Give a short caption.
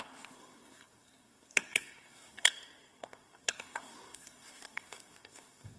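Irregular sharp metallic clicks and taps from a screwdriver working the front housing screws of an Ingersoll Rand Thunder Gun 1/2-inch air impact wrench during reassembly.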